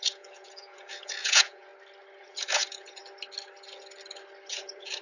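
Sharp metallic clicks and clinks of tools and parts being handled on a Yamaha RX100 engine's crankcase during disassembly, the loudest about one and a half seconds in, over a steady hum.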